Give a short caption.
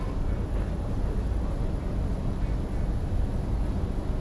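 Steady low rumble and hum in an airport jet bridge during boarding, with a faint high whine throughout and a few light clicks.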